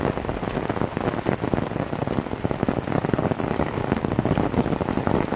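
Steady rain pattering on the surface of a muddy, brimming garden pond and the wet grass around it: a dense, even spatter of many small drops.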